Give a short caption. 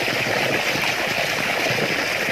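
Water pouring steadily from a garden hose into a plastic bucket, splashing and running over onto wet ground: an even, unbroken rush of water.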